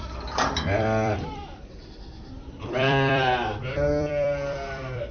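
Sheep bleating three times in long, drawn-out calls, the last one the longest. A sharp knock comes about half a second in.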